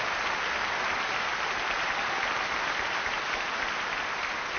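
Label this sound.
applause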